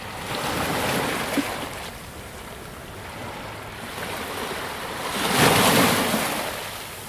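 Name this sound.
ocean waves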